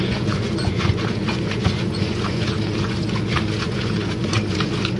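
Wet squelching and patting of a gloved hand mixing beef cubes into a thick marinade in a glass dish, with small irregular clicks and taps throughout.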